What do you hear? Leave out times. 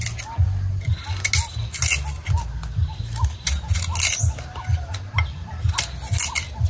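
A machete blade shaving the hard rind off a short piece of sugarcane in irregular scrapes and cracks, strips of rind tearing away. In the last part, a person biting and chewing the peeled sugarcane.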